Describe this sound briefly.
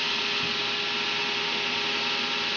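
Sawmill band saw running steadily: a continuous loud drone with several steady tones in it, as the blade saws terap wood.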